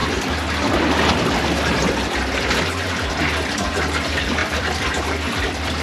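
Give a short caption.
Water trickling and splashing steadily, with a low rumble that comes and goes underneath.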